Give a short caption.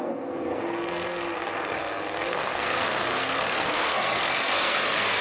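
2018 Ford Mustang GT's 5.0 Coyote V8, fitted with a cat-back exhaust and JLT cold air intake, making a full-throttle power run under load on a Dynapack hub dyno.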